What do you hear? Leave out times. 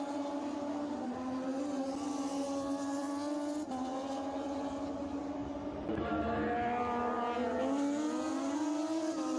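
Racing motorcycle engines running at high revs on the circuit, their pitch shifting in steps.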